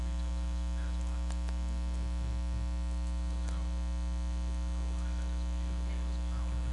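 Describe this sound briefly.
Steady electrical mains hum.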